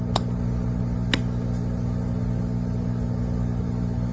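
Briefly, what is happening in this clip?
Steady low hum of running aquarium equipment.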